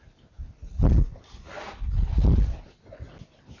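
A whiteboard duster being wiped across the board, heard as a few soft rubbing swishes, the loudest about one, two and two and a half seconds in.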